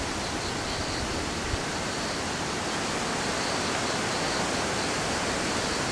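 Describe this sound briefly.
Steady wind noise over a forested hillside, with a brief low bump from the wind on the microphone as the sound begins. A faint high buzz comes and goes above it.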